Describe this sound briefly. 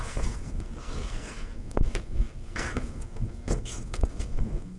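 Stretch-knit fabric rustling and sliding across a cutting mat as it is handled and smoothed.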